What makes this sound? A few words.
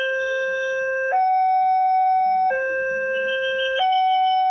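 crossing alarm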